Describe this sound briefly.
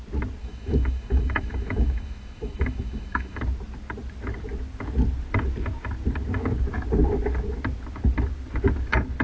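Sailing kayak's mast and rigging heard through a GoPro mounted at the masthead.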